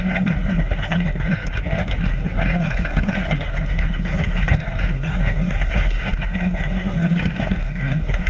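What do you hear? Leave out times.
Bobsleigh running down an ice track, heard from on the sled: its steel runners on the ice make a loud, steady low rumble, with frequent small knocks and rattles from the sled.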